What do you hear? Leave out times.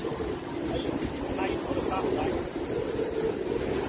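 Tornado winds and heavy rain rushing steadily, buffeting the microphone, with faint voices now and then.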